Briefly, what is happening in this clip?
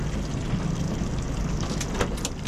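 Boat engine running steadily with a low hum, with wind on the microphone.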